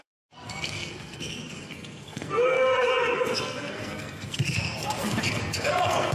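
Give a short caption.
Indoor handball match in a near-empty sports hall: the ball bouncing on the court floor, with players shouting.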